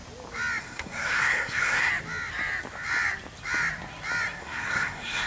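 Crows cawing over and over, about two short calls a second, with a single sharp click about half a second in.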